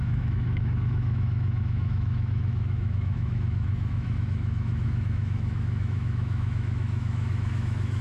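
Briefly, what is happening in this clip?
Freight train's leading diesel locomotive approaching and passing close by: a loud, steady low engine drone.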